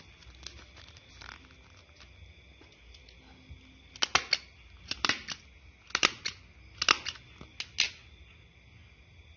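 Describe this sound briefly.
Packaging being handled as soft lures are packed into a parcel: scattered rustles and clicks.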